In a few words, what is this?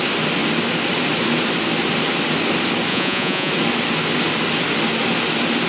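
hiss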